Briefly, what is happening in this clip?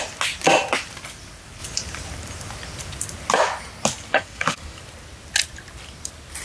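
Knife chopping on a wooden cutting board, a string of sharp, irregular chops in several short runs with pauses between them.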